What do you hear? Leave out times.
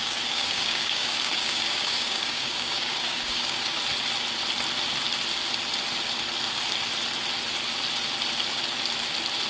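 Spaghetti and bacon sizzling in oil in a frying pan while being stirred and tossed with chopsticks.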